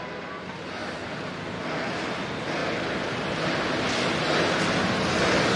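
Close traffic noise from a London double-decker bus passing, an even rush of engine and tyre sound that grows steadily louder.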